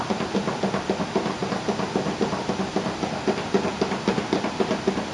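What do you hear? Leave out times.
Plastic box holding a removed prosthetic implant in Ringer's solution, wrapped in a sterile drape, shaken vigorously by hand: a fast, even rustling and shaking noise that keeps up without a break.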